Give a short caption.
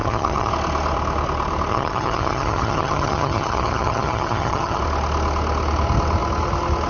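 Versatile 256 tractor's remanufactured Cummins diesel engine running steadily at a constant speed while the tractor drives slowly across the field.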